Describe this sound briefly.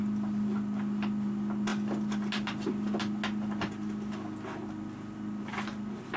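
Small irregular clicks and rustles of pen-and-paper handling over a steady low hum.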